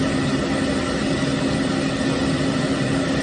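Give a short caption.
Floor-stand pet grooming dryer running steadily: an even motor hum over a rush of blown air, holding one pitch.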